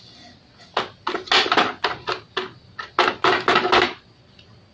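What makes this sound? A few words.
toy makeup case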